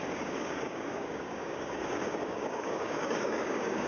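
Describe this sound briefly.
Iowa Interstate freight train's cars, tank cars among them, rolling steadily past with wheels clicking over the rail joints.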